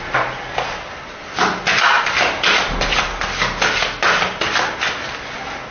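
A tarot deck being shuffled by hand: a fast, irregular run of card flicks and rustles that starts about one and a half seconds in.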